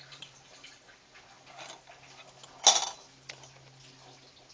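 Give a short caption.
Glassware on a table clinking: scattered small taps and clicks.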